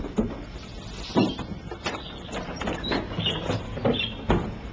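Curtains being pulled open: a run of clattering knocks and scrapes, with a few short chirps from caged birds in the second half.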